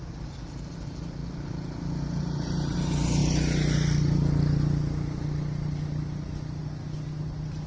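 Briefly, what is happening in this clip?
A motor vehicle driving past on the road.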